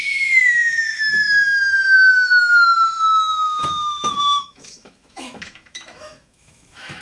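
A high whistle-like tone glides slowly and smoothly down in pitch for nearly five seconds and stops sharply, followed by a few soft knocks and taps.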